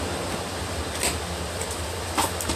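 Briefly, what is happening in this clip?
Cardboard box being handled and worked: scattered sharp clicks and knocks.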